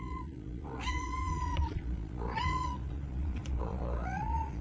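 Domestic cat meowing four times in short, high mews, the second the longest and the last rising then falling. A single sharp click comes about two seconds in.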